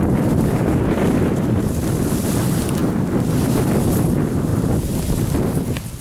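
Wind buffeting the camera's microphone: a loud, low rumble that eases off just before the end.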